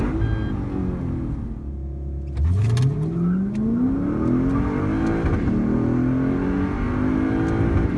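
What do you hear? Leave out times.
Lexus IS F V8 with an aftermarket cat-back exhaust, heard from inside the cabin under hard acceleration.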